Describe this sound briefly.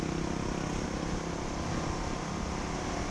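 Suzuki DR-Z400 supermoto's single-cylinder four-stroke engine running at a steady cruise on the road, mixed with rushing wind noise.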